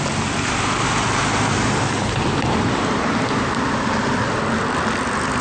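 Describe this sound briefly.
Road traffic: a vehicle passes.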